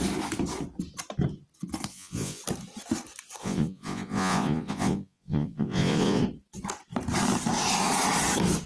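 Cardboard shipping box being opened by hand: flaps and tape scraping and ripping in irregular bursts, with longer rasps about six and eight seconds in and a sharp snap near the end. Plastic wrapping rustles as the contents are touched.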